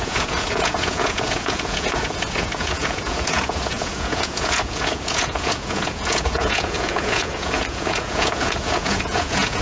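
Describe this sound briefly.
Clothes iron sliding back and forth over sheets of newspaper, the paper quietly rustling and crinkling with many small scattered crackles.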